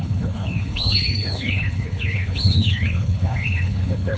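A few separate high whistled notes, each rising and then falling in pitch, the longest held for over half a second, over a steady low rumble.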